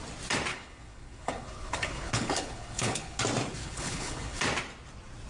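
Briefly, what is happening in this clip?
Objects being handled and set down on a wooden office desk: about a dozen irregular knocks and clunks.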